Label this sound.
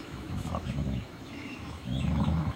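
dog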